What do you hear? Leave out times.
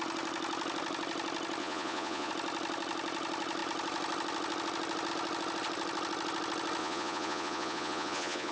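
Single-cylinder horizontal diesel engine of a two-wheel walking tractor running steadily at low speed.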